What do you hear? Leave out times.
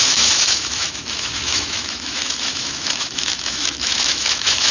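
Dry fallen leaves crinkling and rustling as a fox kit stirs and pushes its way up from underneath them, in irregular crackles.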